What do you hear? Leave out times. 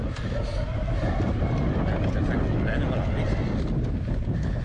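Mountain bike ridden over a sandy dirt trail, heard from a handlebar-mounted camera: steady wind buffeting on the microphone and tyre rumble, with frequent knocks and rattles as the bike goes over bumps.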